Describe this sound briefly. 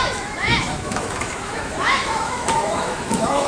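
Young children playing: many overlapping high-pitched shouts, squeals and chatter.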